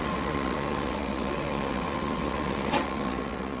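Generator engine running steadily, a constant low drone with a faint steady whine above it. A single sharp click about three seconds in.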